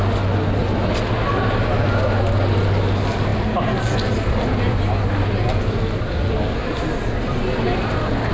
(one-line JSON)
{"title": "Oxford Brookes University - Headington Campus, Gipsy Lane, Oxford - forum ambience", "date": "2014-03-11 16:40:00", "description": "walking in the forum cafe at Oxford Bookes University campus.\n(Sony PCM D50, OKM2)", "latitude": "51.75", "longitude": "-1.23", "altitude": "102", "timezone": "Europe/London"}